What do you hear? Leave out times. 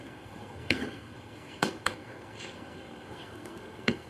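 A metal ladle knocking and clinking against a metal cooking pot while stirring coconut-milk broth.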